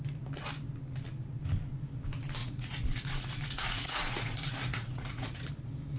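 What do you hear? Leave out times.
A Topps Chrome Match Attax card pack wrapper crinkling and tearing as it is handled and opened, with scattered small clicks of cards and packs being handled.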